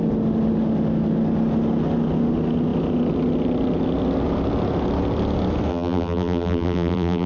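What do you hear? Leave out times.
Race car engine heard from an onboard camera, running hard at racing speed, its pitch easing down and climbing back up several times.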